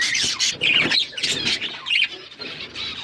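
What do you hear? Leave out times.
Budgerigars chattering and chirping, a busy, continuous warble that swells into louder bursts several times.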